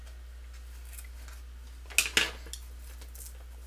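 Small clear hinged plastic parts box being handled: two sharp plastic clacks in quick succession about two seconds in, with faint handling rustles, over a steady low hum.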